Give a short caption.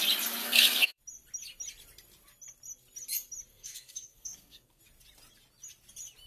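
Aviary birds chirping.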